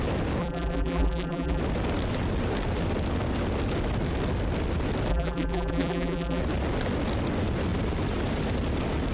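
Loud, steady wind rushing and buffeting over the microphone of a bike-mounted camera on a fast road-bike descent, a low rumble with faint ticks running through it.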